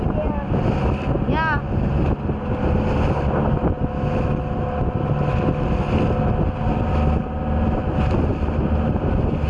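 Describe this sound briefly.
Outrigger boat's engine running steadily under way, with wind and water noise.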